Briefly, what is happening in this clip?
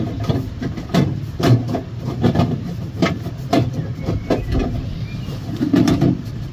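Lightweight titanium camp stove being handled and put together.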